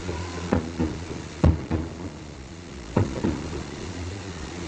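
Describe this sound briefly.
Aerial firework shells bursting over the ocean: a string of booms at irregular intervals, some in quick pairs.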